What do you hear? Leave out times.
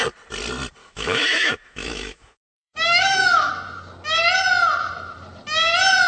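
Horse whinnying: one long call.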